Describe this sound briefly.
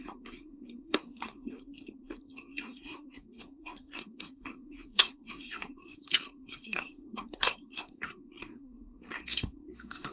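Close-up chewing and crunching of a flaky almond-topped croissant, with many small crisp crackles.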